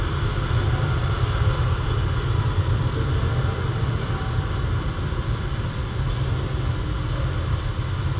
A quadruple contact microphone recording of a construction site fence. Wind and traffic ambience reverberating and resonating.